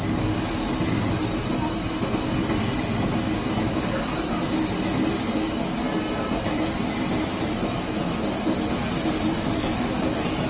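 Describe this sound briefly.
Samosas deep-frying in a large karahi of hot oil: a steady sizzle and bubbling, over a continuous low rumble.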